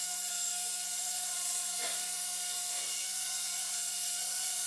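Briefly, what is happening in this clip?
Hubsan H107D X4 mini quadcopter's four coreless motors and propellers whining in flight, the pitch wavering up and down. A few short thumps come through along the way.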